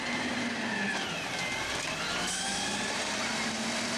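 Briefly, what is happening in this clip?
Automated side-loader garbage truck working its arm to lift and empty a trash cart: the engine and hydraulics run with a pitch that rises and falls as the arm moves.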